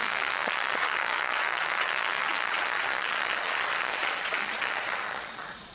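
Audience applauding, the clapping dying away near the end.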